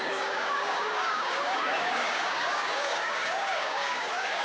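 Studio audience laughing and hooting, with many short rising and falling calls over a steady wash of crowd noise and one held voice note in the first second or so.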